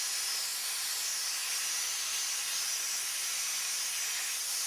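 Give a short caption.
Weidner dry steam cleaner lance blasting a steady jet of steam onto a forklift's wheels.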